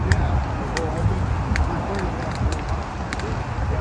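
Outdoor ambience of people talking faintly over a steady low rumble, with a few sharp clicks scattered through.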